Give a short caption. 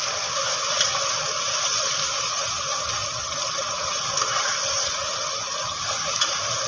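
Onions, tomatoes and green chillies sizzling steadily in hot oil in an aluminium pressure cooker, stirred with a spatula that ticks and scrapes against the pot now and then.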